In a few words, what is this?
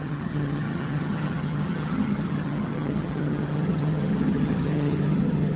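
mechanical hum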